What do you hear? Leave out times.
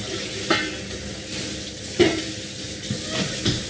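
Cooking sounds: a steady sizzle of food frying.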